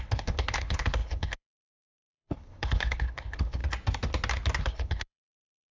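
Rapid computer-keyboard typing clicks in two runs, a pause of about a second between them, the second run cutting off abruptly about four and a half seconds in.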